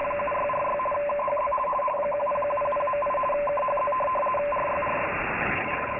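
Shortwave RTTY (radioteletype) signal on a software-defined radio receiver: two tones rapidly alternate as the data is keyed, over steady receiver hiss. Near five seconds in, the keying stops and a single steady tone holds.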